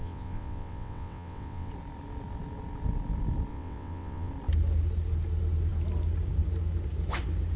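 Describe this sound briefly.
Wind rumbling steadily on the microphone on an open fishing boat.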